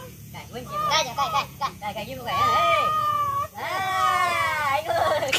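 High-pitched voices calling out wordlessly in a series of drawn-out calls that rise and fall in pitch, with a few short sharp sounds near the end.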